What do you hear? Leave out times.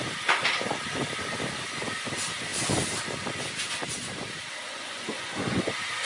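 Wooden table-leg parts being handled, with scattered light knocks and taps of wood on wood.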